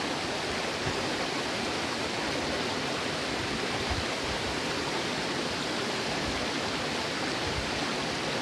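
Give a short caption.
Shallow stream running over rocks and stones, a steady rush of water.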